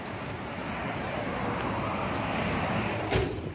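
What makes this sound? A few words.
vehicle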